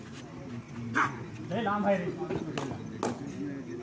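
Players' shouts on a kabaddi court during a raid, with sharp smacks standing out, the loudest about a second in and just after three seconds.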